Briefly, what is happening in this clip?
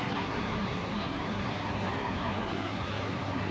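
Steady low hum with an even hiss of background noise, unchanging throughout.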